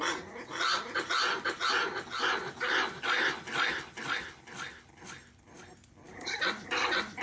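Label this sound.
dog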